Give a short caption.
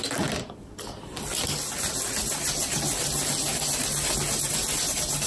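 Felt-tip marker scratching across a paper plate as a drawing is made.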